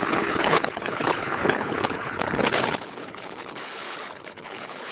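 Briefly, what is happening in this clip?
Car engines under hard acceleration in a roll race between a 2019 Honda Civic Si and a V6 Mustang. After a steady cruising drone.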